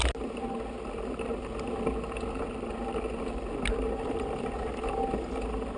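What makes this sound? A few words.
bicycle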